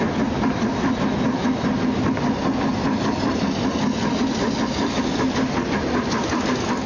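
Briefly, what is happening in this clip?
Narrow-gauge train under way, heard through an open carriage window: a loud, steady engine drone over running noise.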